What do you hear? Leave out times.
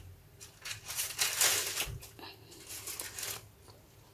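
Mother cat chewing on a newborn kitten: faint wet crunching and tearing in short bouts.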